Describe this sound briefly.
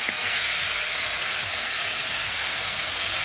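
Water poured into a hot kadai of spiced, oil-fried elephant foot yam and potato, sizzling hard the moment it hits the oil.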